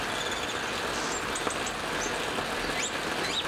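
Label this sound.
thrush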